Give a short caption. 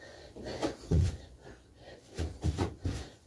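A man's hard breathing during a bodyweight workout, with feet thudding on a carpeted floor.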